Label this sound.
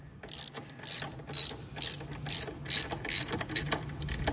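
ratchet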